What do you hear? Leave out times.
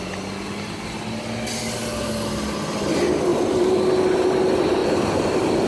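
Freightliner M2 rear-loader garbage truck pulling along, heard from its rear riding step.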